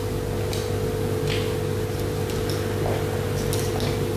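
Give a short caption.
Hairdressing scissors snipping and clicking as hair is combed and cut.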